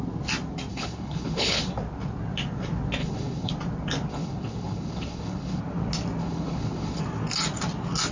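Close-miked eating sounds: chewing with wet mouth clicks and lip smacks, scattered through, with three louder smacks near the end.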